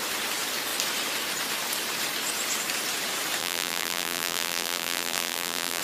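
Steady rainfall: an even hiss with a faint patter of drops.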